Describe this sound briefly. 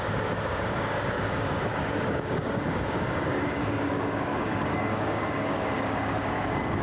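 Combine harvester running steadily while harvesting with a stripper header: a constant machinery hum with a dense hiss.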